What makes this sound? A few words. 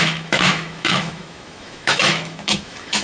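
air pump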